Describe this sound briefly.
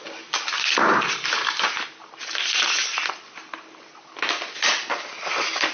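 Clear plastic shrink-wrap being torn and peeled off a new phone box and crumpled: an irregular run of crinkles and crackles.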